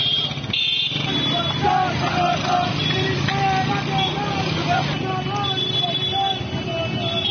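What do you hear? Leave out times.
A procession of motorcycles running together, with horns tooting and a crowd of men shouting over the engines.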